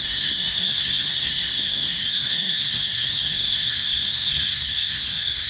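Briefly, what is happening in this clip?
Loud, steady insect chorus: a high-pitched drone that holds without a break.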